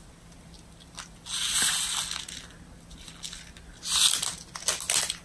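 A small plastic bag of diamond-painting rhinestone drills rustling as it is handled. About four seconds in comes a quick run of small clicks as the rhinestones are tipped into a plastic drill tray.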